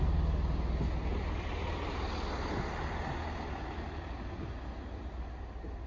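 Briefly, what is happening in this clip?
Chiltern Railways Class 165 diesel multiple unit with underfloor diesel engines, its engine hum and wheel noise rising as it draws near.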